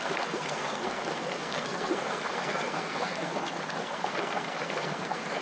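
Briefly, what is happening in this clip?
Shallow river water running steadily over a stony bed.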